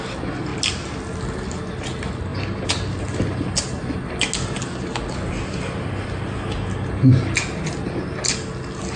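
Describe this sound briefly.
Close-up mouth sounds of a person chewing rice and smoked pork.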